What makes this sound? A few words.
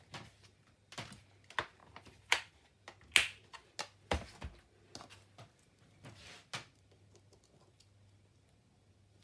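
craft supplies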